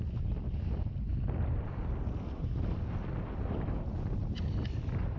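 Wind buffeting the microphone heavily over the rush and splash of water along a small sailing dinghy's hull as it sails through chop. A brief high-pitched squeak about four and a half seconds in.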